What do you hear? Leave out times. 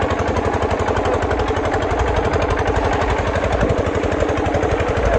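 Tubewell pump engine running at a fast, even beat, under the rush of water gushing from the outlet pipe and splashing over the bathers.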